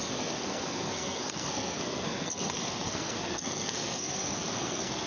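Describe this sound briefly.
Steady rushing noise of a large indoor badminton hall, under faint shoe squeaks on the court and a few light racket-on-shuttlecock hits from a doubles rally.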